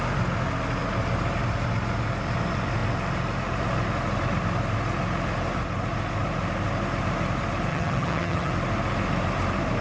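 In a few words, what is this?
truck engine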